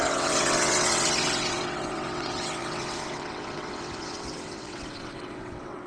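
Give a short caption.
Radio-controlled scale model of a Miles Sparrowhawk (Seagull Models), its motor and propeller droning as it makes a low fly-past.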